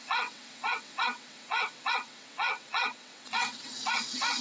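A dog barking over and over in a steady run, about two barks a second.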